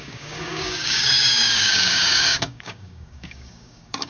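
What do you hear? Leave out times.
Cordless drill running in short bursts as it drives into plywood.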